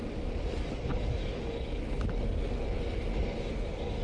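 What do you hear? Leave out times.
Wind buffeting the microphone of a chest-mounted GoPro Hero 9 while riding a bicycle, heard as a steady low rumble.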